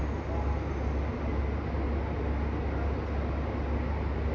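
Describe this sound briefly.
Steady low hum of a JR Kyushu 813 series electric train standing at a station platform, under a constant murmur of voices and footsteps from the crowded platform.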